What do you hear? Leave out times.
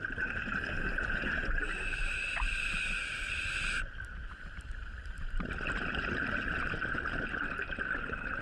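Scuba diver breathing through a regulator underwater.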